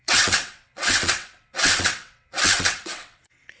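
Electric starter on a 2013 KTM 300 XCW's single-cylinder two-stroke engine cranking it in four short, slow bursts, about one every 0.8 s, without the engine catching. This is the slow cranking this model's retrofit starter is known for, here with a fully charged new battery.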